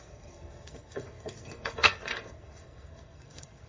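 Tarot cards being handled over a glass tabletop: scattered light clicks and taps, with one sharper tap about two seconds in.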